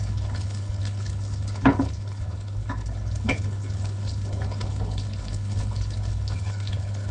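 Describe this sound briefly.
Coated fish fillets sizzling and spattering in hot oil in a frying pan, a steady crackle over a low hum.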